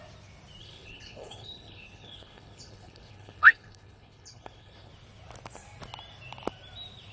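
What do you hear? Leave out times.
A Boxer dog whining in short high-pitched runs.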